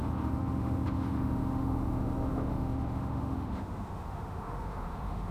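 An engine running steadily nearby, a low hum with an even pitch, which fades away about three and a half seconds in.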